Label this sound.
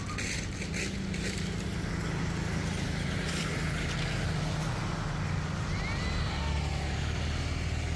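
vehicle engine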